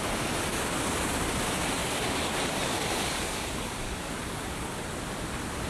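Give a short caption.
Atlantic surf breaking and washing up a sandy beach.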